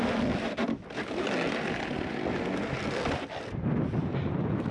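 Snowmobile engine running, with wind on the microphone and a few sharp knocks.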